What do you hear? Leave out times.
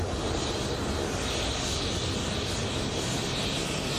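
KC-10 Extender's three turbofan jet engines, first with a steady high whine as the tanker taxis close by.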